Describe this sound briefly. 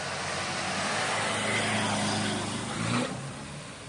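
Nissan Terrano 4x4 driving through a deep mud and water crossing.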